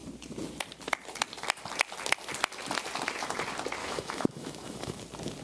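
Audience applause: many separate hand claps, thinning out toward the end.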